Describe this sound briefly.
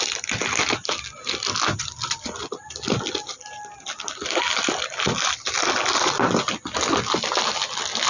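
Plastic courier pouch crinkling and crackling irregularly as hands handle it and tear it open.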